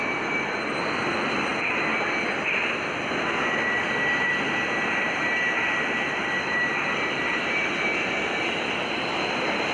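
Textile three-bowl mangle and drying range running: a steady machine noise from the turning steel rollers and drives, with a faint steady high whine.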